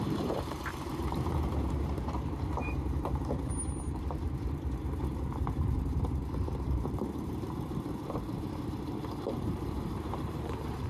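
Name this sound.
truck engine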